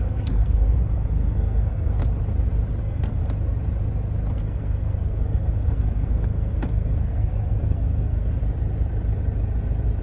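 Mercedes-Benz A180 idling, heard as a steady low rumble inside the cabin, with a few light clicks from the dashboard controls.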